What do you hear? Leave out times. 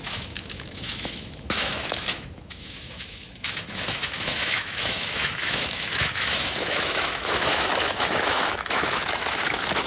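Aluminium foil crinkling and crackling as it is folded around asparagus by hand, with sharp clicks and crumples.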